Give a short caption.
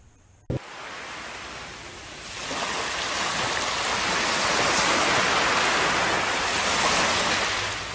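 Shallow waves washing up over wet sand and drawing back.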